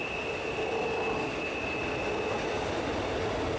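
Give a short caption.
Autorack freight cars rolling past, a steady rumble of wheels on rail with faint clacks over the joints. Wheel squeal comes and goes throughout.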